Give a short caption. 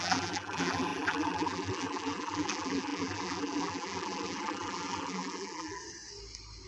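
Komatsu hydraulic excavator's diesel engine running hard, steady and loud.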